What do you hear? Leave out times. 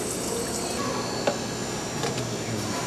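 Water running steadily from a drinks-station faucet.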